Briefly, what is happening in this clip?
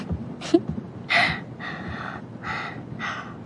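A few light knocks.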